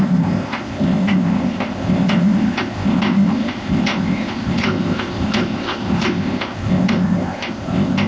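Electric tabletop pad printing machine running its print cycle: a steady electric hum that swells and dips, with regular mechanical clicks about once or twice a second as the pad head moves.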